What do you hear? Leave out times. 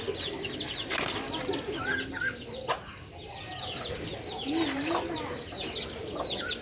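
Birds chirping rapidly in short, high, falling notes.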